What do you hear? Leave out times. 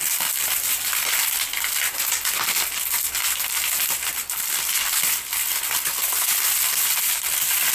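Plastic courier mailer bag being torn open and crinkled by hand.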